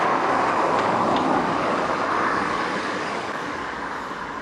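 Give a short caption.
Tracked excavator at work.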